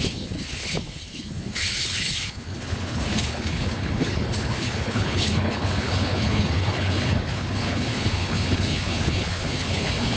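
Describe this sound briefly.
Freight cars rolling past close by, their steel wheels clattering steadily over the rails.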